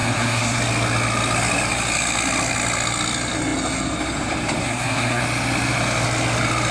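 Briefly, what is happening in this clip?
Backhoe loader's diesel engine running steadily, its low hum growing stronger and weaker a few times as the machine works.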